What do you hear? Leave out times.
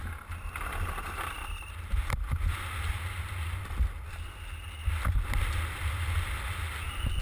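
Handlebar-mounted camera on a downhill mountain bike descending at speed: steady wind buffeting and low rumble from the tyres on asphalt and paving, broken by sharp knocks and rattles as the bike hits bumps.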